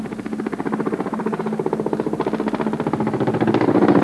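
Boeing Vertol 107 (HKP 4) tandem-rotor helicopter in a low, steep turn, its rotor blades beating in a rapid, continuous chop that grows louder near the end as it swings close by.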